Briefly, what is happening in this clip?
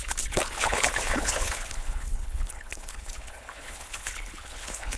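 Wind rumbling on the microphone over shallow seawater lapping at the tide's edge, with scattered crackles and rustles throughout.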